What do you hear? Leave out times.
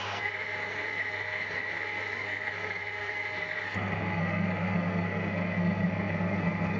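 Old Craftsman metal lathe running under power, with a steady motor hum, while a cast-iron blank is centre-drilled, drilled with a twist drill and bored.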